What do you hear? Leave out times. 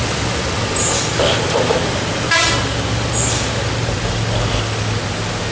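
Road traffic: vehicle engines running.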